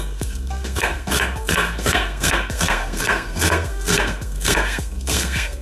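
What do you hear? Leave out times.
Ceramic knife chopping an onion finely on a wooden cutting board.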